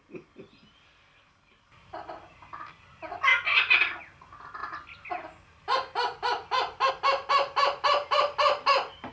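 Laughing kookaburra calling: an uneven chatter of calls that breaks into a rapid, even run of laughing notes, about four a second, which stops shortly before the end.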